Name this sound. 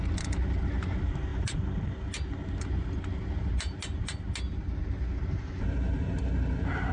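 torque wrench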